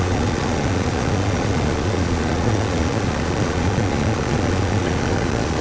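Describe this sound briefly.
Steady low electrical hum under a faint, even hiss, with no distinct sounds standing out.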